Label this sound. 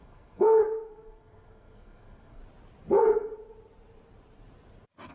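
dog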